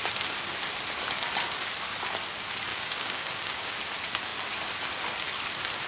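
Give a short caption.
Steady rain falling on a surface, an even hiss with many fine drop ticks.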